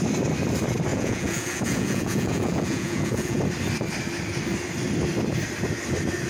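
Double-stack intermodal container freight train rolling through a grade crossing: a loud, steady rumble of wheels on rail, with rapid clatter running through it.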